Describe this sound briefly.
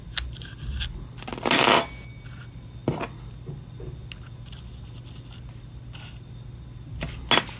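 Scattered small clicks, taps and scrapes of metal forceps and insect pins being handled against a styrofoam pinning board and paper strips.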